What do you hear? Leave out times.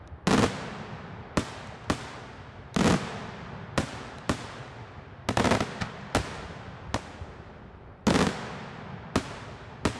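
Daylight fireworks: aerial shells bursting one after another in an uneven barrage.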